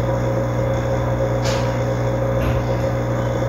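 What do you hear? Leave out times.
Steady electrical hum of running aquarium equipment, the tank's pump or filter motor, holding one even pitch throughout.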